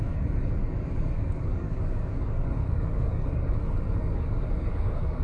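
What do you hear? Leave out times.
Steady low road and tyre rumble from a car driving at speed, heard inside the cabin.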